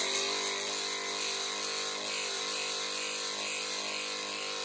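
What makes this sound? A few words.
angle grinder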